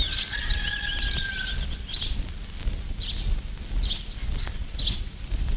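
Small birds chirping and twittering: a quick flurry of high calls in the first two seconds, with one long steady whistled note through it, then scattered single chirps. A low rumble of old film-soundtrack noise runs underneath.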